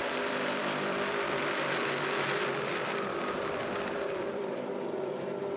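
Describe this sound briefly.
Several Stadium Super Truck V8 race engines running hard past the cameras, their notes rising and falling with throttle and gear changes, over a steady hiss from tyres on the wet track.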